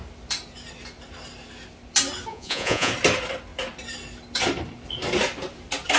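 Long-handled metal spoon stirring vermicelli in a large metal pot on the stove, scraping and knocking against the pot's sides and bottom in irregular clattering strokes that start about one and a half seconds in.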